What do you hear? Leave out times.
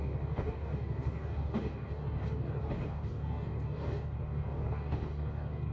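The Umisachi Yamasachi's KiHa 125 diesel railcar running along the line, heard from inside at the front: a steady engine drone with wheel clicks over the rail joints.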